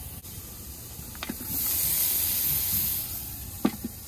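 Burgers sizzling on a Weber portable gas grill: a high hiss that swells about one and a half seconds in and dies away after about a second and a half, with a light click before it and another near the end.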